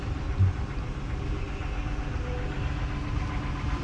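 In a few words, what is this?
car engine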